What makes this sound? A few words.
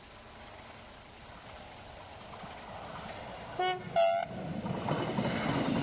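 train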